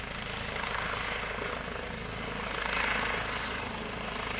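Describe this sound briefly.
Airbus Helicopters H135 (EC135 P2) rescue helicopter flying low and coming closer, with continuous rotor and turbine noise that swells and eases several times.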